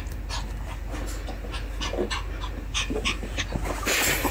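Small long-haired dog panting quickly and faintly after its bath, about three or four pants a second. About four seconds in there is a louder rustle as the dog comes up close.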